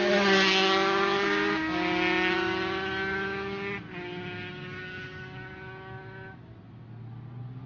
Jacksons Ln, Scarborough, UK - barry sheene classic 2009 ... practice ...
barry sheene classic 2009 ... practice ... one point stereo mic to minidisk ...